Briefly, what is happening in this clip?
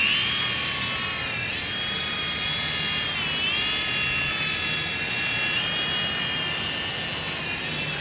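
UDI/RC U12S electric micro RC helicopter in flight, its motors and rotors whining steadily, the pitch rising and falling as the throttle changes.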